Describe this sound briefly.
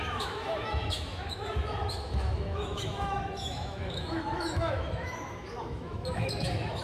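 A basketball dribbled on a hardwood gym floor, thudding repeatedly under the chatter and shouts of the crowd and players, echoing in the gymnasium.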